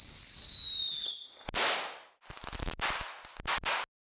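Paper-wrapped whistling thunder firecracker: a high whistle, falling slightly in pitch, for just over a second, then a loud bang. A rapid run of crackling bangs and two more sharp bangs follow near the end.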